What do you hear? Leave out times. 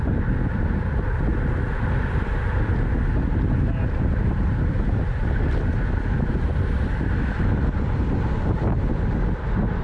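Steady wind rumble on a bike-mounted camera's microphone while riding in a racing pack at close to 30 mph, with a continuous road-speed hiss over it.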